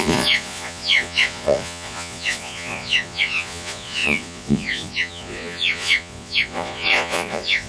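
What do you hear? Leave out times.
Chickens clucking and peeping over and over, short high calls that slide down in pitch. A few sharp knocks of cooking pots and utensils cut in.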